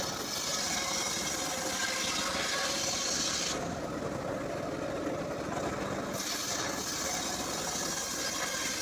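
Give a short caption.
Homemade circular saw bench ripping a log lengthwise into planks, its large blade rasping loudly through the wood. The cut comes in several long passes, and the high rasp eases in the short gaps between them while the blade keeps spinning.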